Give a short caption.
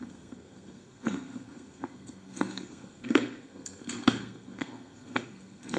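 Close-up crunching and chewing of a dry chunk of edible clay.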